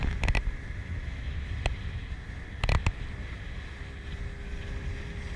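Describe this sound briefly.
Small motorboat under way at speed: a steady rush of wind and water over a low rumble, broken by irregular sharp knocks as the hull meets the chop.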